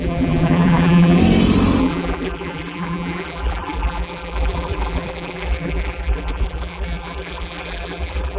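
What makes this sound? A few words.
bus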